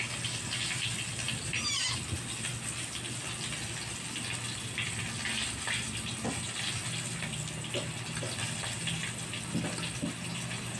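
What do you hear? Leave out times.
Flour-dredged fish pieces frying in hot oil in a wok: a steady sizzle, with a few sharp clinks of a fork and spatula against the metal wok and flour bowl.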